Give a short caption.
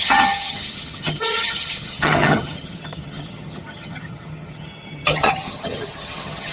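Hot flat dosa griddle (tawa) sizzling and hissing as batter is poured on and spread into a thin dosa, with a few short clinks and knocks of steel utensils.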